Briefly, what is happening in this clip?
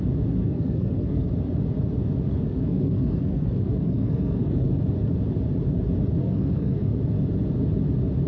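Steady low rumble inside the cabin of an Embraer 175 in its climb after takeoff: the drone of its two GE CF34-8E turbofan engines and the rush of air, unchanging throughout.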